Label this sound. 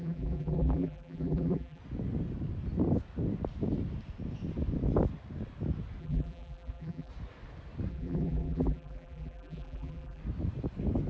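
wind noise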